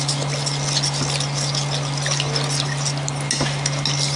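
Metal spoon stirring a lime juice, fish sauce and palm sugar dressing in a glass bowl, with faint scraping and clinking against the glass as the palm sugar is dissolved. A sharper clink comes about three and a half seconds in, over a steady low hum.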